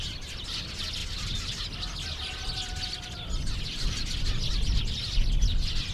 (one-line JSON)
{"title": "Αντίγονος, Ελλάδα - Sonic enviroment", "date": "2021-10-15 23:45:00", "description": "Record by: Alexandros Hadjitimotheou", "latitude": "40.64", "longitude": "21.76", "altitude": "564", "timezone": "Europe/Athens"}